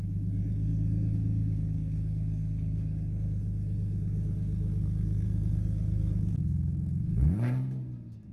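BMW Z4 (E85) engine idling steadily through a newly fitted straight-through exhaust, then revved twice in quick throttle blips near the end. The first blip is the loudest.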